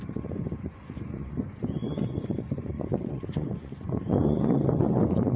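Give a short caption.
Wind buffeting a phone microphone outdoors, a loud uneven low rumble that swells and eases.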